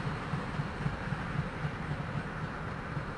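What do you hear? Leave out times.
Freight train of tank cars rolling by, its wheels clicking over the rail joints.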